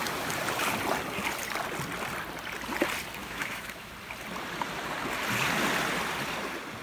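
Small waves washing into the shallows at the shoreline, a rushing hiss that swells and ebbs, loudest near the end before fading out.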